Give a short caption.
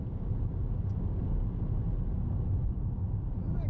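Inside the cabin of a 2019 Toyota Corolla LE under full-throttle acceleration. Its 1.8-litre four-cylinder drones at a near-steady pitch held by the CVT.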